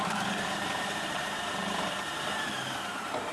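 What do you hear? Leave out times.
Magimix Cook Expert food processor motor switched on, starting abruptly and running steadily with a faint whine as its slicing disc cuts a banana fed down the chute.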